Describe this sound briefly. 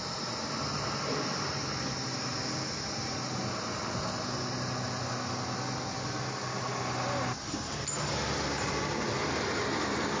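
Diesel truck engines running steadily, with road and cab noise from heavy lorries on a rough unpaved road.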